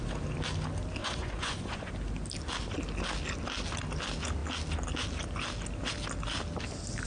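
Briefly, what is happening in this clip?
Close-miked chewing and biting of fresh Vietnamese spring rolls, rice paper wrapped around crisp lettuce and fillings, with many sharp, irregular crunches.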